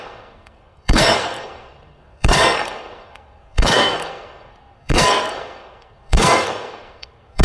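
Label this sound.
pistol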